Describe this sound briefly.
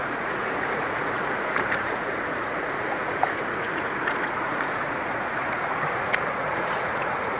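Fast-flowing river water rushing steadily, with a few faint clicks scattered through it.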